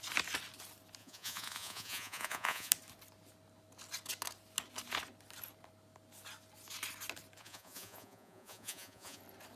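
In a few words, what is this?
paper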